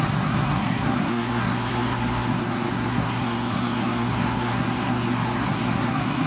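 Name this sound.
generator engine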